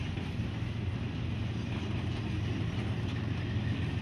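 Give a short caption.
Freight train of boxcars rolling past, with steady rumble and wheel clatter over the rails.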